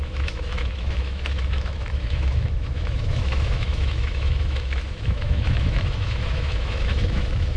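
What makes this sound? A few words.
wind noise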